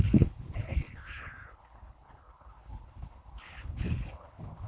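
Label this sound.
crow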